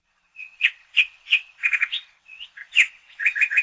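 A bird chirping: a string of short, high chirps, some sliding downward, broken by quick runs of three or four notes, starting about half a second in.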